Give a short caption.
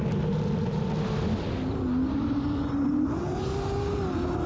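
FPV quadcopter's brushless motors and propellers whining, the pitch sliding up and down as the throttle changes, over a steady rush of wind and prop noise, heard from the drone's own camera.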